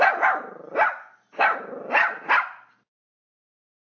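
A dog barking: six short barks in two runs of three.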